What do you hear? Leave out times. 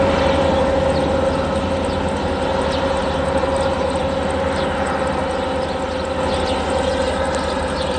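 MAN diesel railcar pulling away along the track, its engine drone with a steady hum fading gradually as it recedes into the distance.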